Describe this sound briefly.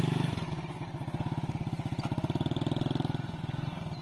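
A small engine running close by with a steady chugging beat.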